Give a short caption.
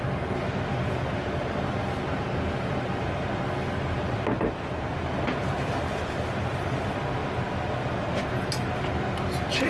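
A steady mechanical hum throughout, with a few scattered clinks and knocks of a spoon against a ceramic bowl and the skillet as chili is dished up.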